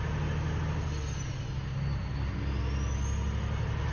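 Cummins ISX diesel engine of a 2008 Kenworth W900L heard from inside the cab, running steadily, its note easing briefly about halfway through. A faint thin whine rises and falls slowly above it.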